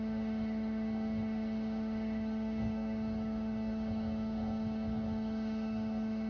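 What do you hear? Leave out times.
Aircraft turbine running at a steady idle: a constant loud hum with evenly spaced overtones over a rush of air noise, holding one pitch throughout.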